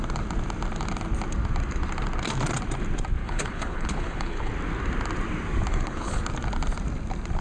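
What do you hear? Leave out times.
Wind buffeting the microphone of a camera mounted on a moving bicycle's handlebars, with heavy rumble from the road and a few sharp clicks and rattles from the bike.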